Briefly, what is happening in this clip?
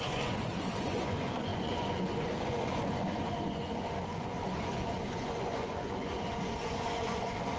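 Southern Class 377 Electrostar electric multiple unit running through the station close by, with wheels clattering over rail joints and a steady high whine over the rumble.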